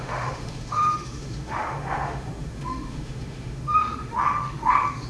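A string of short animal calls, several close together, with the loudest about two thirds of the way in, over a steady low hum.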